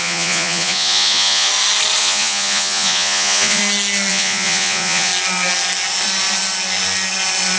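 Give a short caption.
High-speed rotary tool (Dremel) with a coarse sanding drum running as it sands rust off a steel masonry hammer head: a steady motor whine whose pitch wavers slightly.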